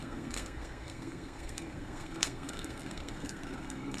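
3D printer's stepper motors whining in faint rising-and-falling glides that repeat about every second as it prints, over a steady hum. Small clicks of parts being handled, with one sharp click about two and a half seconds in.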